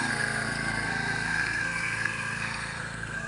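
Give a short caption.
Backpack brush cutter engine idling steadily.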